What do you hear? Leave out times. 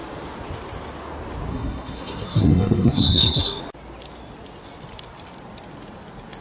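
Small songbirds chirping and calling in short high-pitched notes, scattered through several spliced outdoor recordings.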